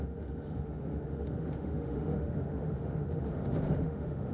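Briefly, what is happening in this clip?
Inside a moving car's cabin: a steady low rumble of the car driving in city traffic, with a few faint clicks.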